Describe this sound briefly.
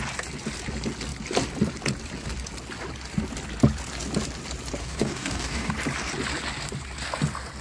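Water splashing and trickling as a long-handled dip net scoops live fish from a bamboo-screen fish pen. Irregular short knocks and slaps run through it.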